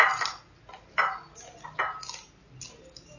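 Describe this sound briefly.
Close-up crunching bites and chewing of crisp white crackers: about six sharp crunches.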